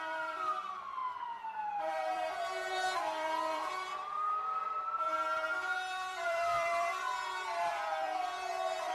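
Tow-truck sirens: a wailing siren sweeping slowly down and up in pitch, about three seconds each way, over a second siren alternating between two lower notes.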